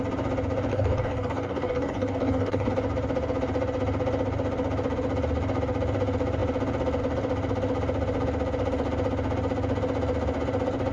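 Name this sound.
milling machine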